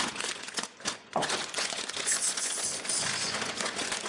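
Clear plastic packaging crinkling and crackling as it is turned and squeezed in the hands.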